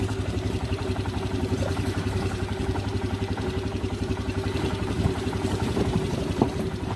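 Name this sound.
ATV engine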